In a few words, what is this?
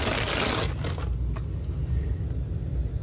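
plastic bag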